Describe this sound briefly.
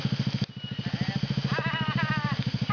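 Small motorcycle engine running at a low, steady speed.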